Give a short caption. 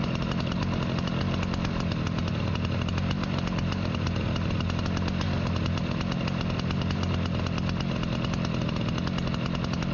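Stihl MS 881 Magnum chainsaw cutting through a red oak log.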